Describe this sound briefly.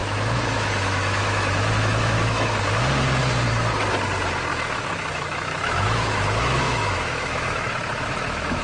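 Mercedes-Benz G-Class off-roader's engine revving up and dropping back again and again while crawling over a steep dirt trial obstacle.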